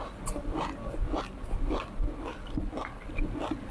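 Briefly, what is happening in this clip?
Close-up chewing of a packed ball of black and white sesame seeds.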